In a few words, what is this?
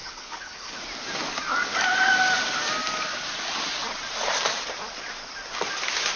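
rooster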